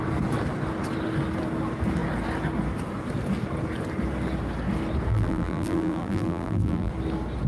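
Street ambience: a steady rumble of traffic with wind on the phone's microphone and a low steady hum, broken by two dull thumps near the end.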